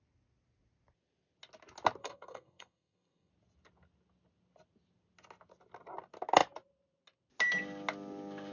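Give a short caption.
Small plastic clicks and rattles of a miniature toy kitchen oven being handled.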